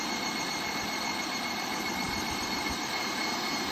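Stand mixer running steadily on high speed with a steady high whine, its wire whisk whipping heavy cream toward stiff peaks.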